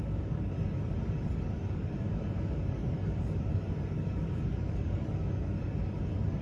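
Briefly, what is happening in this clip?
Inside the passenger cabin of an Airbus A220-300: the steady, loud drone of its Pratt & Whitney PW1500G geared turbofan engines and cabin noise. It is a deep rumble with a few faint steady tones on top, and it does not change.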